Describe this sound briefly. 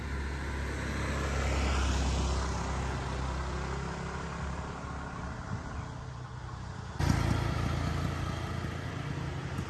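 Passing motor vehicles on a road.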